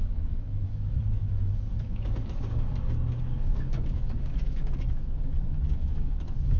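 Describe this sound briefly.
Road noise heard inside a vehicle's cab while driving on a dirt road: a steady low rumble of engine and tyres.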